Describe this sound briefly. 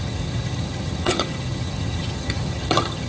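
Pickleball paddles striking the plastic ball during a rally.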